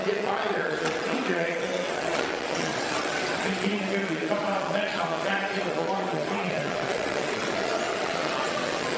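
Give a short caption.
Electric 1/10-scale touring cars with 10.5-turn brushless motors running laps of an indoor carpet track, with a man talking over them throughout.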